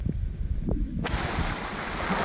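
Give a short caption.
Wind rumbling on the microphone over shallow shore water washing among rocks, with a few light knocks.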